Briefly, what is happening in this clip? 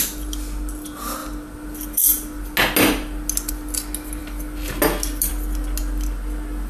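Sharp metallic clicks and clacks of steel pliers working an aluminium heat sink as its edges are bent around a PTC heater, with the pliers knocked against the metal and set on the table.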